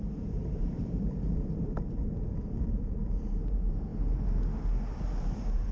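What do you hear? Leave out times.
Steady low rumble of wind buffeting the microphone and road noise from a slow ride along a street, with traffic swelling and fading past a few times.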